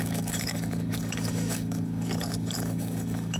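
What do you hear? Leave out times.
Small stones clicking and knocking now and then as flagstone pieces and cobbles are shifted and set into place, over a steady low hum.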